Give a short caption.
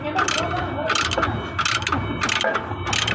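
Ratchet wrench clicking in repeated strokes as it turns the clutch pressure plate bolts on the flywheel.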